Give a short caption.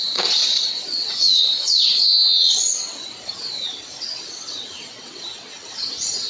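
Birds chirping and calling rapidly, many short quick whistled notes sliding up and down over a steady high-pitched tone.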